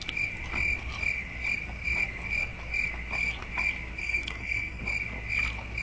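Cricket chirping steadily, one clear pitched chirp about twice a second at an even pace.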